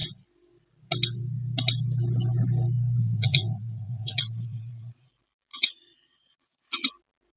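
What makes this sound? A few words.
computer mouse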